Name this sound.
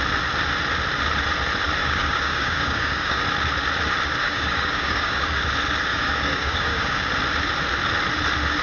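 scooter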